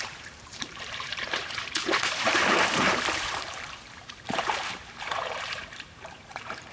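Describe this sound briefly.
Hooked catfish splashing and thrashing in the water as it is reeled in to the bank.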